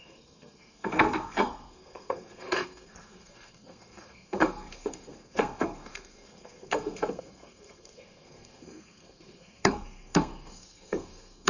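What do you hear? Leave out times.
Terracotta roof tiles clinking and knocking against each other as they are handled and set into place: irregular sharp knocks, sometimes several in quick succession.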